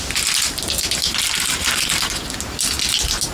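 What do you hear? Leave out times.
Dry, papery skins of jackfruit seeds crackling and crunching as they are handled and peeled by hand, in a run of short irregular clicks.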